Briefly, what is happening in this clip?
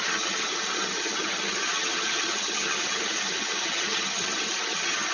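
Abrasive media blaster in a blast cabinet hissing steadily as it strips a metal toy car body, with a steady hum underneath.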